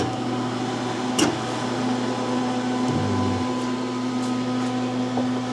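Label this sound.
electrical cabinet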